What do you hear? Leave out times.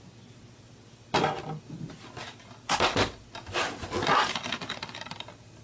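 Clicks and clattering of hard plastic being handled: a DVD case and a portable DVD player with its lid open.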